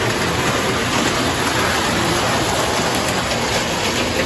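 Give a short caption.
Toy train running on metal track, a steady running noise with no pauses.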